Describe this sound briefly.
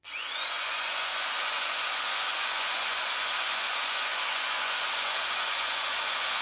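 Electric drill drilling into wood.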